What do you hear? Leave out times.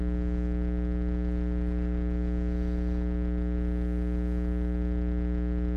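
Steady electrical mains hum with many buzzing overtones, unchanging throughout, with a few faint soft ticks and rustles on top.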